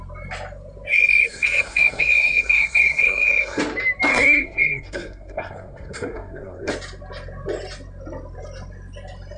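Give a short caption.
JCB 3DX backhoe loader working, its diesel engine running low and steady under scattered clanks and knocks of the bucket and soil.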